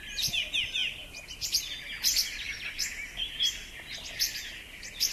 Rural Sound - Birds 3
| - Description - |
Ambient sound of birds singing in a very calm rural area